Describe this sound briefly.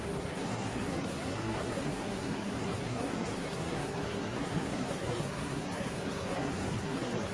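Waterfall: falling water rushing steadily, an even, unbroken noise that does not change.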